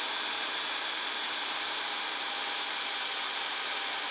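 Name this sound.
drill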